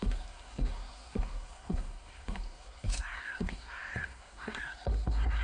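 Footsteps at a steady walk, a little under two steps a second, while a crow caws several times. Near the end comes a fast run of loud knocks on a door, the loudest sound here.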